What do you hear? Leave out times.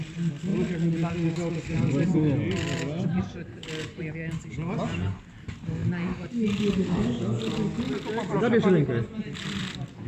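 Overlapping background chatter of several people talking, with sharp clicks of camera shutters now and then.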